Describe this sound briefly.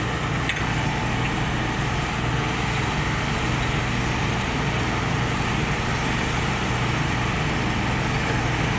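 Steady, continuous drone of heavy diesel road-construction machinery: asphalt pavers and the dump truck feeding them running together.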